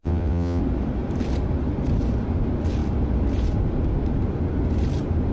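Steady low rumble of background noise, with short scraping crackles about once a second as a fork and fingers press into the crisp crust of a fried bread pakoda.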